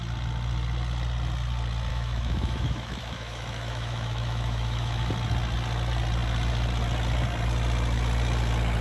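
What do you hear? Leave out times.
Kubota MU4501 tractor's four-cylinder diesel engine running steadily under load while working a field.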